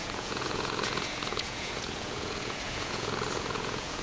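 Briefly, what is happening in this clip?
Calico cat purring steadily while her head is stroked.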